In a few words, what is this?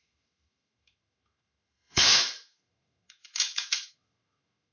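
air gun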